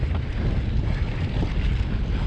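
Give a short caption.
Wind buffeting the microphone as a mountain bike rolls fast down dirt singletrack, with the tyres rumbling over the trail and scattered knocks and rattles of the bike over bumps.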